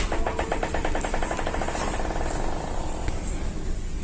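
A small metal screw dropped onto ceramic floor tile, bouncing and rattling in quick, ringing ticks that come faster and fainter until it settles after about two and a half seconds.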